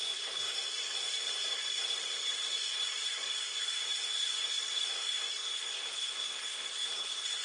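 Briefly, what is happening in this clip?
Metal lathe running and turning down a pin's shank, a steady machine whine and cutting noise.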